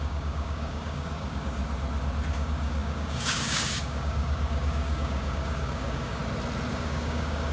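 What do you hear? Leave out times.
BNSF diesel locomotives running past with a deep, steady, throbbing engine rumble.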